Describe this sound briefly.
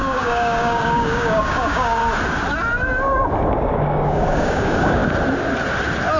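Water rushing down an enclosed tube water slide under a rider on an inflatable ring, a continuous wash of noise. The rider calls out several times with long, wordless, gliding shouts.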